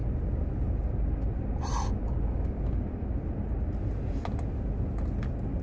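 Steady low rumble inside a parked car's cabin. About one and a half seconds in comes one short breathy hiss, and a few faint clicks follow later.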